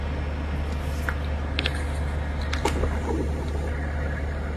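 A steady low rumble, with a few light clicks and a faint splash as a small crucian carp is lifted out of the water on a float rig.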